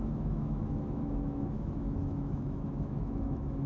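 Acura Integra Type S's turbocharged four-cylinder running through a new Milltek non-resonated cat-back exhaust, heard inside the cabin while driving: a steady low exhaust drone, rather tame in the normal drive mode.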